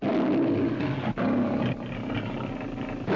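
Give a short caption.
The MGM trademark lion roaring.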